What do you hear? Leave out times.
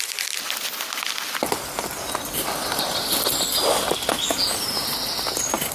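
Bushtool knife shaving thin curls off a split wooden stick: a run of short, crisp scraping strokes at an irregular pace, each blade pass along the grain making a feather stick for lighting a fire.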